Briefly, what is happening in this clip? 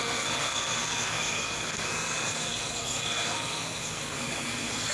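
Radio-controlled model aircraft flying, its high motor whine gliding up and down in pitch as it passes back and forth.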